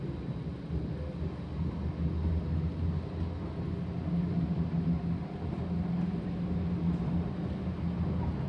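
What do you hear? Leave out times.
Interior running noise of a Kawasaki Heavy Industries C751B electric metro train travelling at speed: a steady low rumble of wheels on rail.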